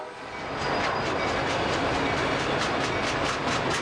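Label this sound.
freight train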